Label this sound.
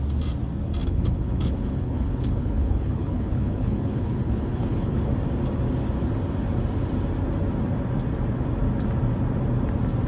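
vehicle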